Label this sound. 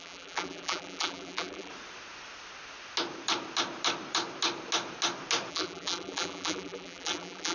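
hammer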